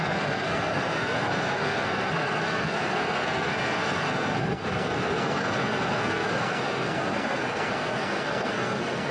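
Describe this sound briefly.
Russell Glacier's ice front calving: a long, loud roar of ice breaking and crashing into the meltwater lake.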